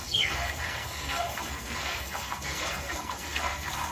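Milk squirting in streams from a cow's teats into a steel bucket during hand-milking. A bird calls once about a third of a second in, a short note falling steeply in pitch.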